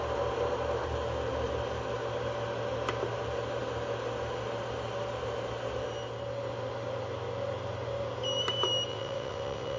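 Tevo Tornado 3D printer's cooling fans whirring steadily while the print is paused and the nozzle reheats. There is a faint click about three seconds in, and a short high beep from the printer's control-panel buzzer near the end.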